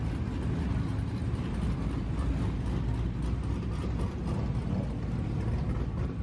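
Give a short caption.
A crowd of performance cars running and revving as they roll out, a steady loud engine din with heavy bass.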